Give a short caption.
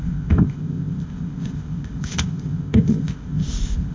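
Cotton fabric strips and a pen being handled on a cutting mat, with light rustles and small taps over a steady low hum.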